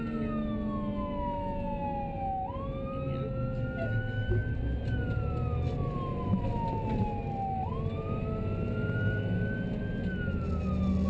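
Emergency vehicle siren in a wailing pattern: the pitch climbs, then slowly falls, repeating about every five seconds. The responding vehicle's engine and road noise rumble underneath.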